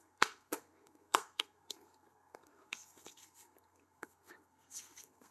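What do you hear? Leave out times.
Hands slapping, tapping and brushing against each other while signing in American Sign Language.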